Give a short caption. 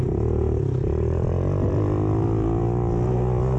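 Pit bike's single-cylinder four-stroke engine ridden hard on a dirt track, heard from onboard: revs rising and falling again and again through throttle and gear changes.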